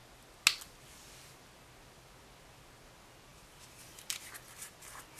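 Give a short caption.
Hard clicks and taps from small objects being handled.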